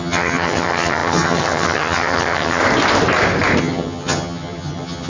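Audience applauding: the clapping swells about half a second in, holds for about three seconds and dies away, leaving a few stray claps.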